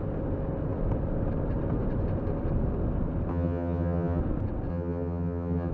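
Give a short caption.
Steady low road and engine noise from a vehicle driving along a road, heard from inside the cabin, with a faint engine note that drifts up and down now and then.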